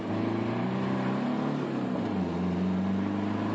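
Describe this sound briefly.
Car engine heard from inside the cabin, accelerating hard from a standstill through the gears.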